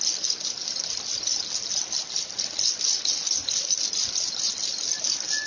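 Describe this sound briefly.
Rushing stream water.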